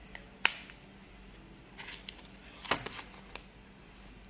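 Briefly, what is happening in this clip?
Thin cardboard product box being handled and opened.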